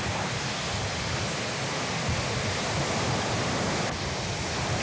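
Heavy surf breaking on a shingle beach: a steady, loud wash of waves.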